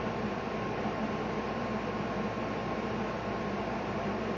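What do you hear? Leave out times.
Steady background hiss with a low hum and a faint thin tone, unchanging throughout, with no distinct events.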